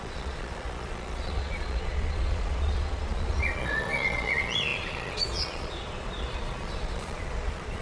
mec suivant du 20/04/2020 à 07h35 effectué en XY à la fenêtre de mon studio micros DM8-C de chez Prodipe (dsl) XLR Didier Borloz convertisseur UAD Apollo 8 Daw Cubase 10 pro . Pas de traitement gain d'entrée +42Db . Eléments sonores entendus essentiellement des oiseaux quelques véhicules et des sons de voisinage